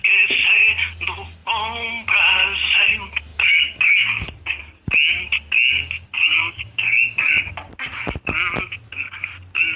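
High-pitched voices chattering and calling in quick short bursts, with no clear words, and two sharp clicks about four and eight seconds in.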